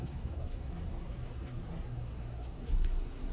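Fingers rubbing and scratching at a beard, a faint rapid scratchy rasp that stops just before a low bump about two and a half seconds in.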